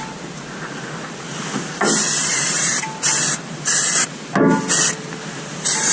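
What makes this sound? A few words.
spray can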